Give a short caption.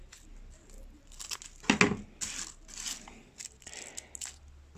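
Scissors snipping and crinkling bits of foil tied onto a fish hook, trimming them to length: a few separate cuts and rustles.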